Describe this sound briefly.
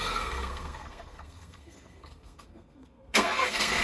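Turbocharged four-cylinder petrol engine of a VW Polo 1.2 TSI (CBZA) idling smoothly with no chain rattle, running on a freshly fitted timing chain.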